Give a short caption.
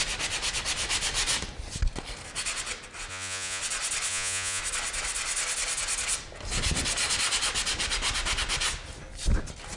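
Hand sanding of cured polyester primer (Featherfill) on a car body panel with sandpaper, in quick back-and-forth strokes: a steady dry scratching that pauses briefly a few times.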